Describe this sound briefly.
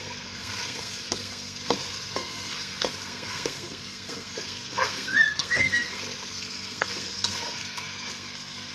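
Chopped onion, pumpkin, sweet pepper and cucumber sizzling in a stainless steel pot while a spoon stirs them, knocking and scraping against the pot.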